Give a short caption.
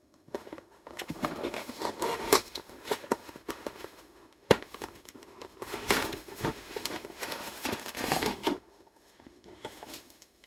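Plastic wrapping of a Panini Prizm basketball card box and pack being torn open and crinkled by hand.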